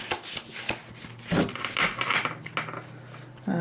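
Tarot cards handled and flipped through by hand while searching the deck: a scatter of soft, irregular card clicks and rustles.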